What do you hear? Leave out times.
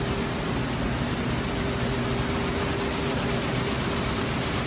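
Steady din of running factory machinery, a multi-needle quilting machine at work among it, over a low steady hum.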